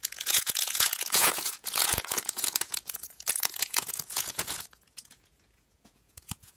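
Foil trading-card pack wrapper being torn open and crinkled, a dense crackling for about five seconds, then a few faint clicks as the cards are handled.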